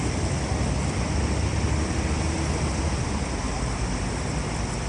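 Steady outdoor background noise: a low, unsteady rumble under an even hiss, easing slightly toward the end.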